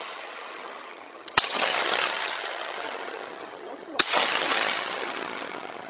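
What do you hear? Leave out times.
Shotgun volley from several duck hunters: about nine sharp shots at uneven spacing, a few in quick succession. A loud rushing noise swells after the shots and slowly fades.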